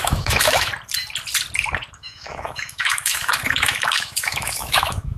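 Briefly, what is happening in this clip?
Wet mud squelching and shallow muddy water sloshing and splashing as feet and hands work through it, in irregular smacks and drips.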